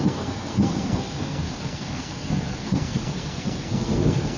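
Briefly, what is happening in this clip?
Rolling thunder.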